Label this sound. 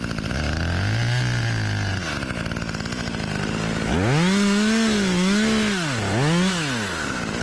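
chainsaw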